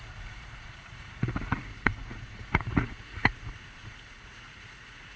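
Steady wind and water noise aboard a sailing catamaran, with a run of about seven sharp knocks and clicks from about a second and a half to three and a half seconds in.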